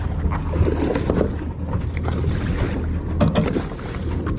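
Low steady hum of the boat's twin Mercury Verado 300 V8 outboards idling, with wind on the microphone and the knocks of fishing tackle being handled, including a quick cluster of sharp clicks about three and a half seconds in.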